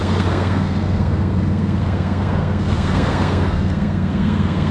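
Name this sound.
waves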